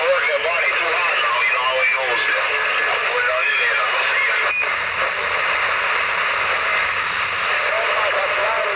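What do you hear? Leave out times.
A CB radio's speaker putting out heavy static with a faint, garbled voice buried in it: a weak, distant station coming in through the noise.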